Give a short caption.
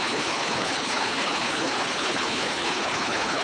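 Water rushing steadily over a shallow, ledged waterfall and rapids.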